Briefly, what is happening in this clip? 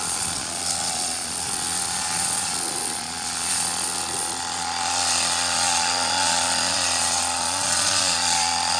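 Backpack brush cutter engine running as it cuts grass, its pitch rising and falling over and over as the blade bites in and frees up.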